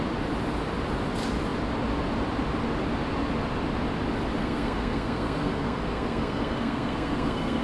tokio, ueno station
inside the subway railway station. trains passing by and arriving, people passing by
international city scapes and social ambiences
July 2010